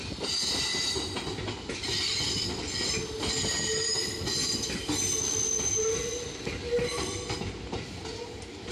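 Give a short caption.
JR Central 313-series electric train passing: a steady rumble of wheels on the track.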